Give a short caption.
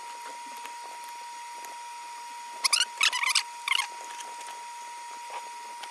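Short high-pitched squeaks from hands working thin birch panels and a squeeze bottle of wood glue while the panels are glued into a box.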